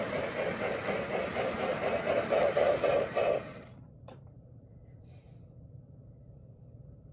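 Lionel O27 toy steam train running on its track with a rapid rhythmic beat of about five a second, which cuts off suddenly about halfway through. A single click follows, then only a faint steady hum.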